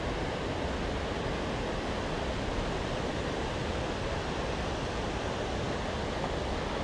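Steady rushing of water pouring out of a dam spillway into the channel below.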